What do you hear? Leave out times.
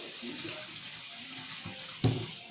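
Dishes being washed by hand in a stainless steel sink: water splashing under the dish brush, with plates and cutlery clattering.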